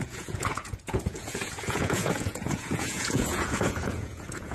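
A dog pawing and nosing at a cardboard box on a concrete floor, trying to get it open: irregular scrapes and knocks of cardboard with scattered sharp clicks.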